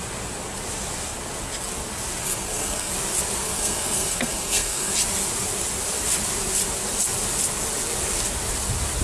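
Carniolan honey bees buzzing in a steady hum around an opened top bar hive, with scattered light ticks and one sharp click about halfway through. Wind starts rumbling on the microphone near the end.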